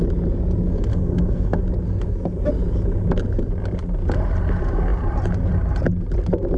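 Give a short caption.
Heavy wind rumble on the microphone of a camera carried on a cyclocross bike being raced off-road, with frequent sharp rattles and clicks from the bike jolting over rough ground.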